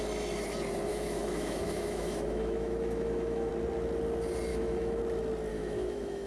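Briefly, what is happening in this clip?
Edison bench grinder running with a steady whine while a bolt held in pliers is scrubbed against its wire wheel.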